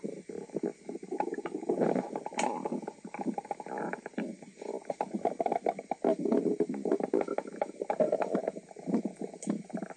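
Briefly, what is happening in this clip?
Human stomach gurgling almost without a break: bubbly, watery rumbles that swell and fade, dotted with small pops and clicks. It is a really noisy tummy.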